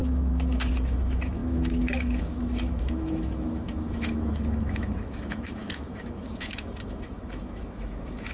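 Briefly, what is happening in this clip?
Small clicks and taps of plastic and sheet-metal parts being handled and fitted together, as a plastic filament-sensor piece is slid into a 3D-printer module's metal housing.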